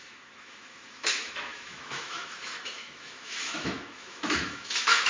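A few scattered knocks and clacks as a cabinet jack's extension pole and prop are handled and released under a wall cabinet: a sharp clack about a second in, duller thumps near the end, then quick clicks.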